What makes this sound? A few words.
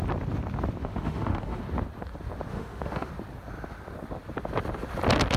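wind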